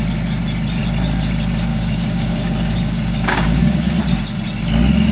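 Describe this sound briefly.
Jeep Scrambler rock crawler's engine running at a low, steady idle as it sits on a rock ledge.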